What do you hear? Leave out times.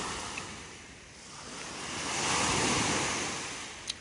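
Small waves breaking and washing up a sandy beach.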